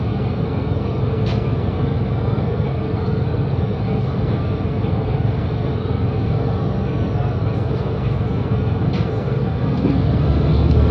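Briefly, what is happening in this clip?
Volvo B7RLE bus's rear-mounted six-cylinder diesel engine idling steadily, heard from inside the cabin.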